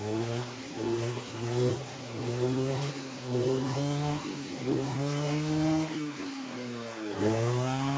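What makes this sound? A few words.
brush cutter engine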